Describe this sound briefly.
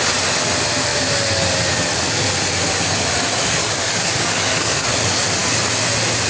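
Twin turboprop engines of an Airbus C-295 military transport running as the aircraft taxis close by: a steady, loud rushing noise with a low hum underneath.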